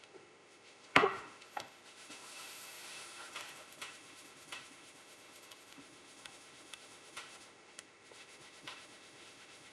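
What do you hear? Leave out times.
Hand rubbing and polishing a cured GM-8300 metal repair putty test piece with a cloth and sandpaper: a faint, uneven scraping with small ticks.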